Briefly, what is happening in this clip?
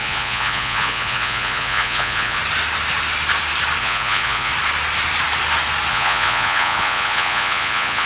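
Battery-powered toy train running on plastic track: a steady whirring rattle with many light clicks.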